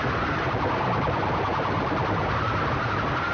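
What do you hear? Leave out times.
Wall of aluminium horn loudspeakers playing at full volume, heard as a dense, distorted, unbroken din with a wavering siren-like tone running through it.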